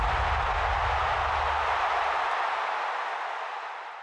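A steady noisy wash with a low rumble underneath, both fading out; the rumble dies away about two and a half seconds in.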